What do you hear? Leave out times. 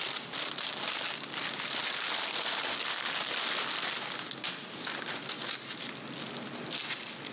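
Thin plastic bag and sheeting crinkling and rustling loudly as they are pulled and handled, a dense run of sharp crackles.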